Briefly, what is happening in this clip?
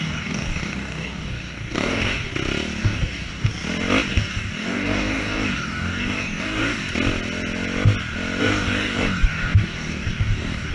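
Dirt bike engine being ridden hard, its pitch rising and falling with the throttle, with frequent short thumps and clatter from the bike over rough ground.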